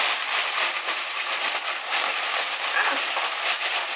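Plastic shopping bag rustling and crinkling as a hand rummages through it, a steady run of crackles.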